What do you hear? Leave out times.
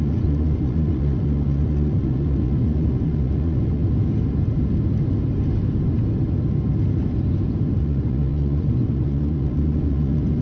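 Cabin sound of a Boeing 767-300ER's two General Electric CF6-80C2 turbofans at takeoff thrust, heard from a seat over the wing: a loud, steady rumble through the takeoff roll and lift-off into the climb.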